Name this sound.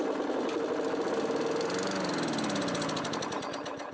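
lawn mower engine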